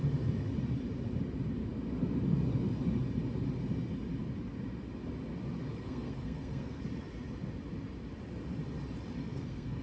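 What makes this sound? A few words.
passenger train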